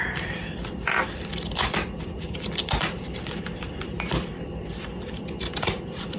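Sharp, irregular taps and clicks of small objects being handled and set down on a tabletop, about seven in all, the loudest a little over four seconds in.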